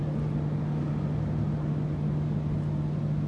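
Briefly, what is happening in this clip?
Steady low drone from the Carnival Conquest cruise ship's engines as it slowly turns, with one constant low hum underneath that does not change.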